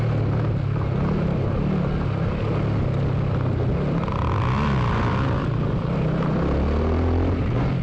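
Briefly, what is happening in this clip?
Motorcycle engine running close-up while riding on a dirt road, its pitch rising and falling with throttle and gear changes over a steady rumble of road and wind noise.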